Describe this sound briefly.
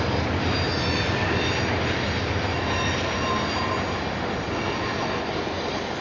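A passenger train's bilevel cars rolling along the track with a steady rumble of wheels on rail.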